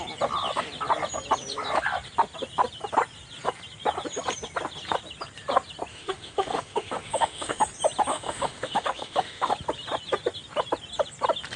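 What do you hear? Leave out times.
Chickens clucking in quick, dense strings.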